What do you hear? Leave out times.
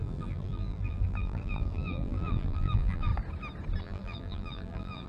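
Gulls calling over and over, short bent cries overlapping one another, over a steady low rumble of surf and wind.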